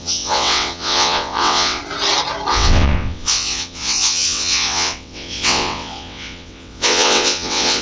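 Metal utensils scraping and clattering against a steel kadhai of curry, in several spells, with one heavy knock about three seconds in.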